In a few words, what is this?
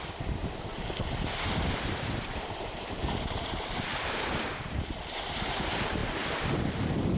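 ocean waves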